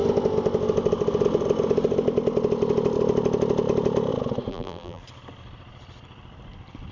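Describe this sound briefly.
Dirt bike engine running close up under load, loud and rhythmic.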